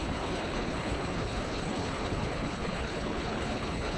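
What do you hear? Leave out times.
Steady, even machinery noise filling a large locomotive diesel shop, with no distinct knocks, horns or voices.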